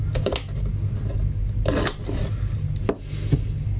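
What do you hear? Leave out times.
A small blade scraping at the conformal coating on the chips of a circuit board, heard as scattered short scratches and clicks along with handling of the board on the bench. A steady low hum lies underneath.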